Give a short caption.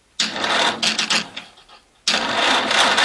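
Starter motor cranking a 1952 M38A1 Jeep's F-head four-cylinder engine in several short bursts.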